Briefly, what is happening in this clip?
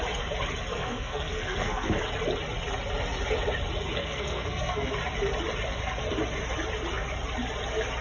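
A steady rushing noise with a few faint ticks in it.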